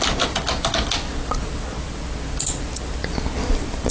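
Computer keyboard being typed on faintly, a quick run of about ten keystrokes in the first second. A few scattered clicks follow later.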